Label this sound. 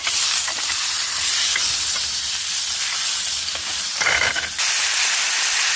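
frying steak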